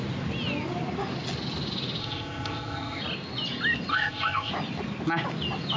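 High-pitched animal calls: many short chirping notes rise and fall from about three and a half seconds in, with one short loud squeak about five seconds in, over a steady background hiss.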